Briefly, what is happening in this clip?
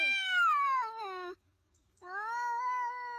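Domestic cat yowling: two long, drawn-out calls that waver up and down in pitch.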